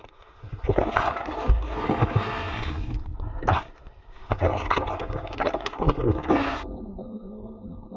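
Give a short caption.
Seawater splashing and gurgling in irregular surges around a camera bobbing at the surface in waves.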